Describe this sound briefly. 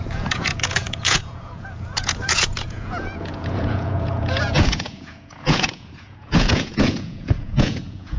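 Goose honking as a flock comes in over the decoys.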